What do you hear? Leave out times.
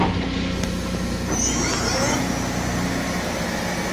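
Steady hum of running industrial machinery, with a low tone that drops in and out.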